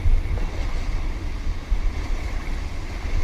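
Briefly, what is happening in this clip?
Whitewater rushing and splashing around an inflatable kayak as it runs a rapid, with a low, uneven rumble underneath and a few sharper splashes.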